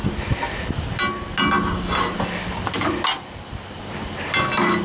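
Steel crowbar knocking and prying against the milling machine's cast-iron gearbox housing: a few sharp metallic clanks with brief ringing, the loudest about three seconds in.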